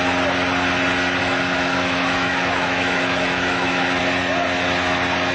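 An engine running at a constant speed: a steady, unchanging drone over a hiss, with voices in the background.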